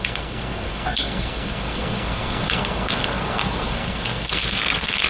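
A few small plastic clicks as a 1-litre Diet Pepsi bottle is readied with Mentos, then, about four and a half seconds in, a crackling fizz that swells quickly as the Mentos set the diet soda foaming up.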